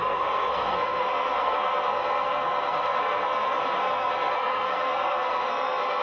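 Model railway locomotive running: a steady engine-like hum with a held tone, unchanging throughout.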